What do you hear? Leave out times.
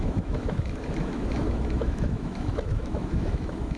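Wind buffeting a bike-mounted action camera's microphone while riding at speed on a road.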